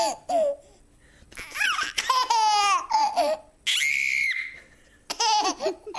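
A baby of almost 8 months laughing hard in repeated bursts, set off by an adult's spitting noises. A short hissing spit sound comes about three and a half seconds in, and he laughs again right after it.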